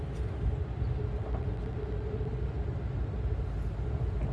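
Amtrak Northeast Regional passenger train running at speed, heard from inside the coach: a steady low rumble with a faint steady hum above it.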